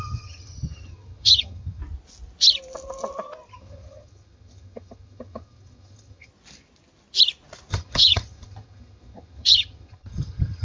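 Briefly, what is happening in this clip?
Chickens in a yard.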